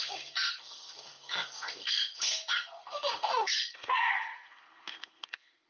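A dog barking in a run of short, sharp barks, impatient for its food to be served, which it does at every feeding. A few faint clicks follow near the end.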